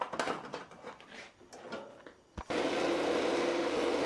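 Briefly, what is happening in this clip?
A few scattered clicks and knocks.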